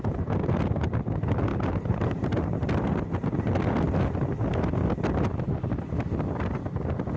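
Wind rushing over the microphone held out of a moving passenger train, over the steady rumble of the train running along the track, with many short sharp clicks scattered through it.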